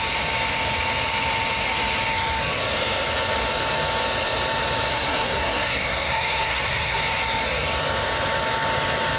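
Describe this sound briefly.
Handheld 1875 Pro hair dryer running on maximum heat: a steady rush of air with a thin, steady whine, blowing onto plastic eyeglass temple tips to heat-shrink them.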